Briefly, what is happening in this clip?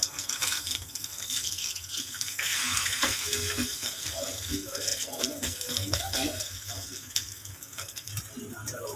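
Oil sizzling in a nonstick frying pan around a sardine-and-egg patty.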